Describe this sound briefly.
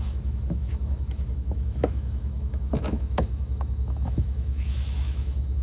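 Hands rubbing and pressing along the seams of floor tiles, a soft scratchy sound with a few small clicks and taps, over a steady low hum.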